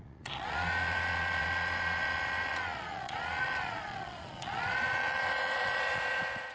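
Homemade miniature ACA P-15 mechanical siren, with a small battery-powered motor spinning the chopper inside the horn. Switched on with a click about half a second in, it winds up fast to a steady wail over a low motor hum. It drops in pitch and rises again twice with small switch clicks, then stops abruptly shortly before the end.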